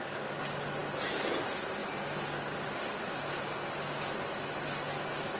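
A person slurping jajangmyeon noodles: one short hissing slurp about a second in, with faint soft sounds of eating after it. A steady low hum runs underneath.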